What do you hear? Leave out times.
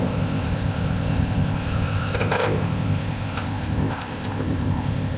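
Kobelco crawler excavator's diesel engine running steadily under load as it digs soil and rock.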